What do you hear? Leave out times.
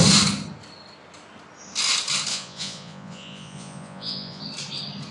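Countertop electric oven being shut and set: a few short knocks and clatters.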